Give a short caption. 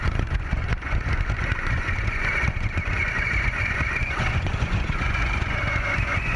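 Redcat RC buggy's motor whining at speed, its pitch rising and falling with the throttle, over a steady low rumble of the chassis and sand, heard from a camera mounted on the car.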